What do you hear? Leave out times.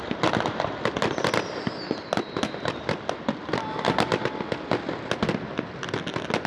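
Fireworks going off in quick succession: a dense, unbroken run of sharp bangs and crackling pops.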